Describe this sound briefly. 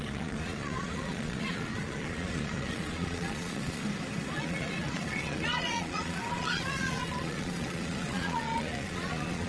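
The electric blower of an inflatable bounce-house slide running with a steady drone.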